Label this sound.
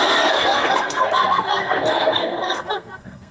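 breathing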